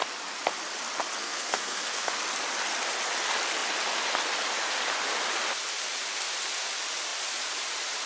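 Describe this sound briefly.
Steady rush of a small mountain creek cascading over rocks.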